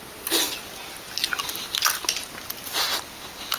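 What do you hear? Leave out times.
A basenji eating from a stainless steel bowl: irregular chewing, licking and smacking, with sharp clicks and clinks of the metal bowl.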